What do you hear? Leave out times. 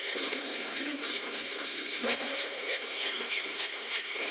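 A small wood lathe spinning while a hand chisel cuts into the turning wooden wheel, a dense, steady scraping cut.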